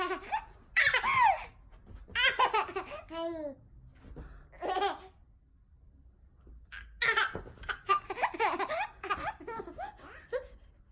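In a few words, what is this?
baby laughter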